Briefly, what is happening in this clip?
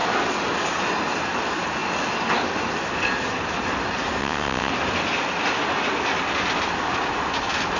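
Freight train of container and tank-container flat wagons rolling past at speed.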